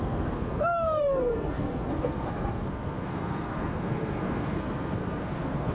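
Ocean surf surging and breaking against coastal rocks, with wind buffeting the microphone. About half a second in, a single brief cry falls in pitch over the steady wash.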